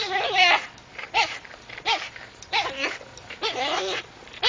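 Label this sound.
dog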